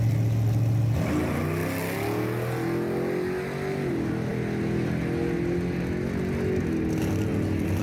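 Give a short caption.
Drag-racing cars' engines running at the starting line: a steady low rumble, with the revs slowly rising and falling several times.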